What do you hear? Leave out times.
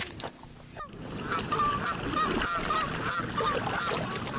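A flock of birds calling: many short, overlapping calls, repeated rapidly.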